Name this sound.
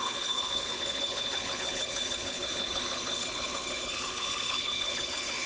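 bandsaw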